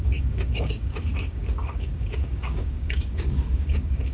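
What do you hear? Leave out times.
Close-miked eating by hand of fried shrimp, rice and lettuce: biting and chewing with many sharp clicks and crunches from the mouth.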